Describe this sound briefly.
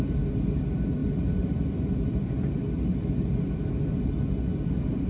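Boeing 737-800's CFM56-7B turbofan engines heard from the cabin over the wing while the jet is on the ground: a steady, dense rumble with a faint steady whine above it, unchanging throughout.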